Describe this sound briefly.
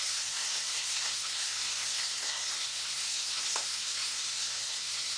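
Stinging catfish (singhi) pieces sizzling and spattering steadily in hot oil in a kadai on high flame, with a few light touches of a spatula as the pieces are turned.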